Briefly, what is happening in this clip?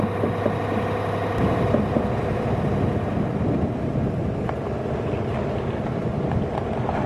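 Heavy site machinery of a directional drilling pull-back running steadily, a continuous engine drone with several steady hums.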